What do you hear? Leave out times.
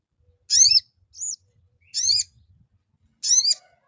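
Male olive-backed sunbird (sogon) calling.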